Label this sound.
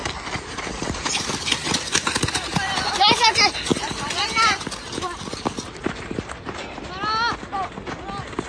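soccer players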